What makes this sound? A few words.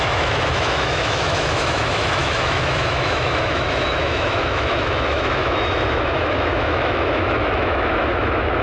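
jet airliner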